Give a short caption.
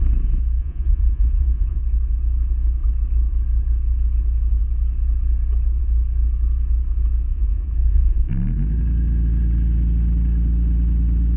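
A RIB's outboard motor running at low speed with a steady low rumble.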